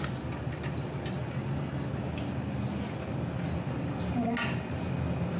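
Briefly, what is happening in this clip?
Hand work on a scooter frame and engine during assembly.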